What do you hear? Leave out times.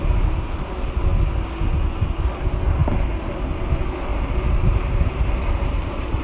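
Wind buffeting the microphone of a bike-mounted camera, a low uneven rumble, over the hum of mountain-bike tyres rolling on a concrete path.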